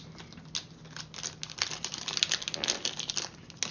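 Foil booster-pack wrapper crinkling in irregular crackles as it is handled and torn open.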